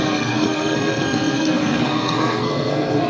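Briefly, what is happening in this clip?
JML electric juicer running steadily as it juices carrots, its motor giving an even hum and whine.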